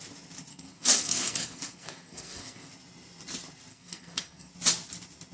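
Crinkling and rustling of a gift bow and wrapping paper being handled, in a few short bursts, the loudest about half a second in and another near the end.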